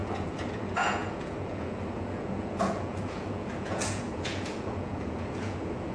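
A wicker basket clicking and rattling as kittens scramble over it, a few short knocks over a steady background hiss, the sharpest a little under a second in.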